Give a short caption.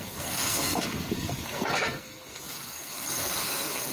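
Steam locomotive.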